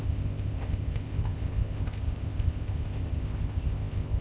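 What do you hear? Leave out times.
Inside the cab of a 2008 Chevrolet Silverado 2500HD with the 6.0-litre gas V8, driving steadily: a low engine drone with road noise from the tyres on the slushy road, and a couple of faint ticks.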